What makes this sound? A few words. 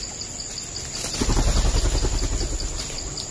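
bird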